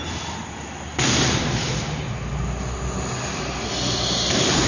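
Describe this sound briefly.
Gloved punches landing on a hanging heavy bag.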